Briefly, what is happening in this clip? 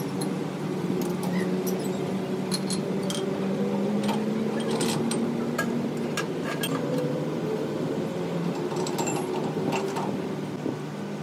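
Metal lathe running with its chuck spinning.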